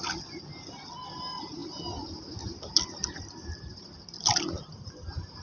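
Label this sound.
rooster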